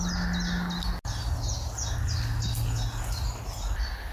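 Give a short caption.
Songbirds singing in a garden.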